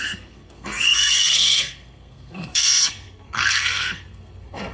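A piglet squealing loudly in three harsh bursts while being held and washed: a long squeal about a second in, then two shorter ones.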